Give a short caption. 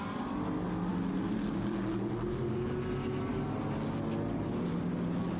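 GT race cars' engines at racing speed, several cars one after another: the pitch climbs in steps through the gear changes and falls away again as each car goes by.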